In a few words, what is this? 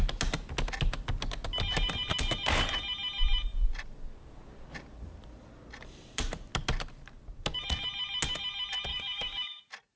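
telephone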